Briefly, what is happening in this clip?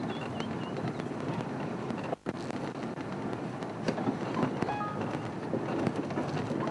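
Safari game-drive vehicle driving along a rough dirt track: steady engine and road noise with many crackles and knocks from the bumpy ride.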